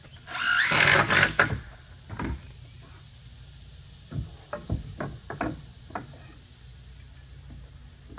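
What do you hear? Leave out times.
Cordless drill driving screws into a wooden deck railing.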